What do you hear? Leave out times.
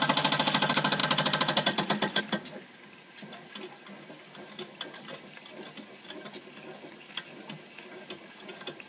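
Wilesco D5 toy steam engine running fast on full steam: the oscillating cylinder chuffs and rattles in a dense, rapid beat.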